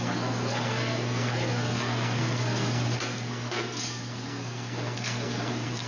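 Dishes and bowls clinking and knocking together as people wash up at a row of sinks, a few strikes ringing briefly. A steady low hum underneath stops a little after two and a half seconds in.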